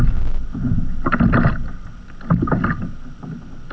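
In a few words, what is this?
water lapping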